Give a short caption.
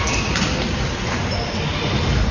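Hushed auditorium room tone.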